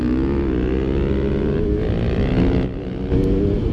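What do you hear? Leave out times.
Dirt bike engine under way on a trail, its note rising and falling over and over as the throttle is worked and gears change. The sound drops out briefly a few times, where the throttle is shut off.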